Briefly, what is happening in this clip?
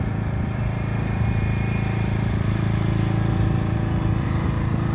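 Cub Cadet XT1 riding lawn mower's gasoline engine running steadily as the mower drives over gravel.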